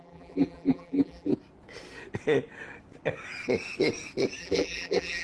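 A man laughing in short repeated bursts, about three a second, growing louder about two seconds in.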